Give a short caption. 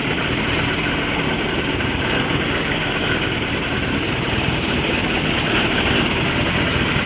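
Fishing boat's engine idling steadily with a low drone.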